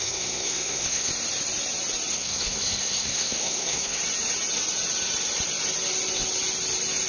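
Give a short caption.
Band sawmill blade cutting lengthwise through a teak log: a steady, high-pitched squealing whine over the running saw.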